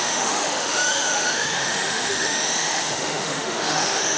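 RC dirt modified race cars with 12-turn brushed electric motors running the oval: several high motor whines rising and falling with the throttle, over a steady rushing noise.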